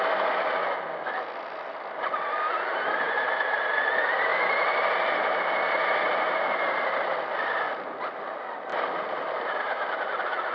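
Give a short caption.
Electric RC truck's motor and gears whining, picked up by a camera riding on the truck as it drives over sand.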